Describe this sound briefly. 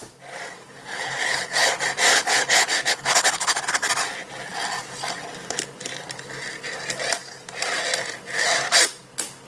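Fingerboard (a miniature finger skateboard) clacking and rolling on a tabletop.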